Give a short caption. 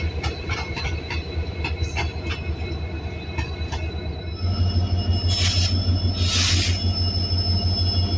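Passenger train pulling into a station: steady high squealing tones from wheels and brakes, with scattered clicks.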